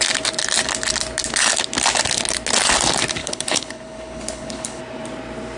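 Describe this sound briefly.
Foil wrapper of an Upper Deck hockey card pack being torn open and crinkled.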